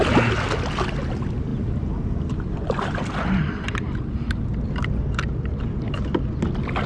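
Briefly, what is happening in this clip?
Water sloshing and splashing around a kayak in three short bursts, with scattered small knocks, over a steady low rumble of wind and water.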